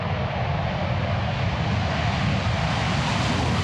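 CF-18 Hornet fighter jet taking off, its twin turbofan engines at high power: a steady, heavy jet noise, strongest in the low end, growing a little louder as the jet lifts off.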